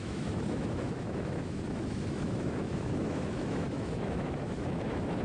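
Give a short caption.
Strong west-south-west wind of about 7 to 8 m/s buffeting the microphone, a steady low rumble, with choppy sea washing in behind it.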